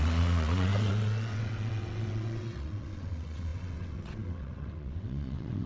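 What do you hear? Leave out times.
Side-by-side UTV engine revving up and down as it climbs a rocky trail.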